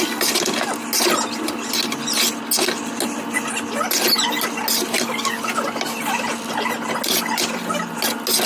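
Slotted metal spatula scraping and clinking against a metal frying pan as thick, soft khichuri is stirred and folded, in irregular strokes, with a steady low hum underneath.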